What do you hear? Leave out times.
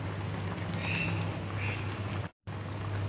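Fish broth simmering in a wok.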